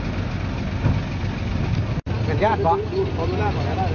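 Steady low rumble of a running vehicle engine under a wash of outdoor noise, broken by a brief dropout just after two seconds; a person starts talking over it about two and a half seconds in.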